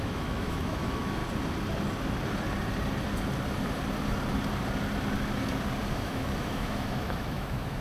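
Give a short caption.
City street traffic noise: a steady rumble of passing road vehicles.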